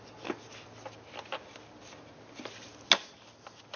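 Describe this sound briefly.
Plastic knocks, taps and rustling as a panel air filter is seated in a plastic air filter box and the lid is fitted over it, with many sharp clicks scattered throughout.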